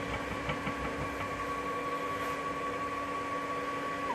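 Z-axis stepper motor of a Grizzly G0704 mill CNC conversion driving the head on its lead screw, a steady whine. Near the end the pitch falls as the motor slows to a stop.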